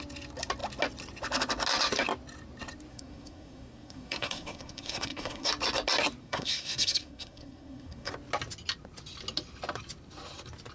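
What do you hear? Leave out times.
Cordless drill/driver running in short bursts, driving screws to fix metal drawer slides. Later comes clicking and rattling as a wooden drawer is worked in and out on its metal slides.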